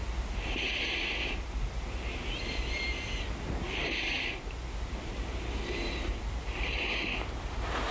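Breathy hissing close to the microphone: short bursts every second or two, with one longer, fuller exhale about three quarters of the way through, over a low steady hum.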